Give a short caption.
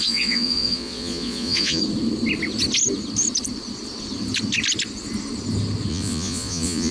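Short bird chirps and calls over a steady, high-pitched insect trill.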